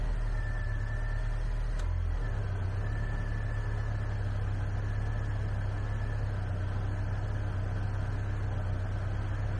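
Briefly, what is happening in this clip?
The 1987 Ford Thunderbird Turbo Coupe's 2.3-litre turbocharged four-cylinder engine running steadily under the open hood, with a steady high whine over it.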